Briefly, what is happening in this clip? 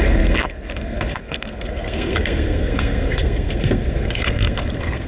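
Fishing rods and gear being handled and loaded at a car's open rear door.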